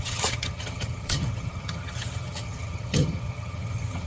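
Three faint clicks and taps from a clear hard plastic card case and trading cards being handled, the last about three seconds in the loudest, over a steady low hum.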